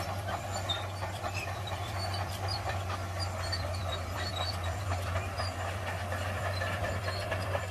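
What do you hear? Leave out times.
Heavy diesel earthmoving machinery running: a steady low engine hum with scattered light clicks and rattles.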